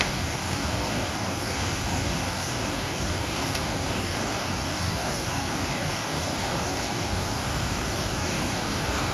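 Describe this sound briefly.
Water gushing in a steady, unbroken rush from a fire hydrant knocked off by a vehicle, its flow not yet shut off.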